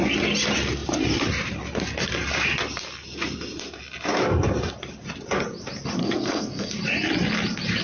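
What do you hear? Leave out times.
Irregular clicks and rustles of an electrical male plug and its wires being handled and fitted by gloved hands.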